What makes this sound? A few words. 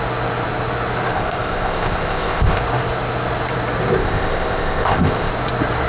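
hand tools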